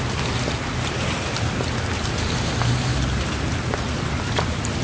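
Rain falling on wet ground and a shallow rivulet of runoff water: a steady hiss with scattered sharp drop strikes, over a low steady rumble.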